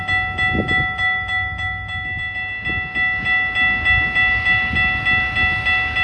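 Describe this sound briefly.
Freight train cars rolling past on the rails with a steady low rumble, and a steady high-pitched squeal held throughout.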